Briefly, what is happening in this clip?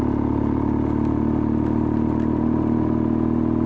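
Motorcycle engine running steadily while riding.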